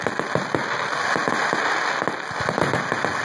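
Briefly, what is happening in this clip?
Fireworks going off.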